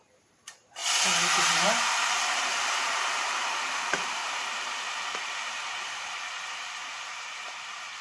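Rasam broth poured into a pan of hot oil and spluttering tempering seeds: a loud sizzle starts suddenly about a second in, with a brief splash of pouring liquid at its start, then slowly dies down.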